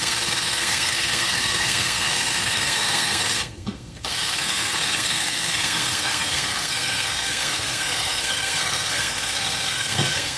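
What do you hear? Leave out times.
Cordless drill running with a 3/16-inch bit, boring a pressure-relief hole through the PVC discharge pipe of a sump pump. The hole keeps the pump from airlocking.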